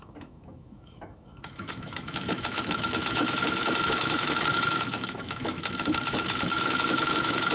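Vintage black Singer sewing machine starting up about one and a half seconds in and running fast: a rapid, even clatter with a steady high whine. It slows briefly a little past the middle, then speeds up again, after a few soft clicks at the start.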